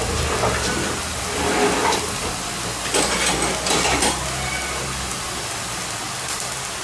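Millet vegetable paratha cooking on a hot ghee-greased griddle: a faint steady sizzle with a few sharp crackles a little past the middle, over a low hum that fades out a little past halfway.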